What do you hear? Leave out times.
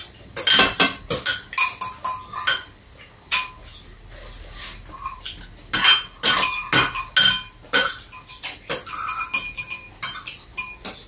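Metal spoons and chopsticks clinking against ceramic bowls as two people eat, in scattered, irregular clicks, some with a short ring.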